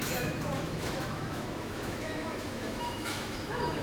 The checkout area of the sopping center "City Center" in the early afternoon.